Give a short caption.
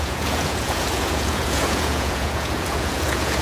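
Steady wash of sea surf against a rocky shore.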